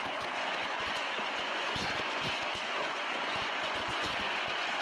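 Tornado wind and heavy rain: a loud, steady rush of noise. Gusts buffet the microphone with irregular low thumps, and a dense crackle of rain or debris strikes runs through it.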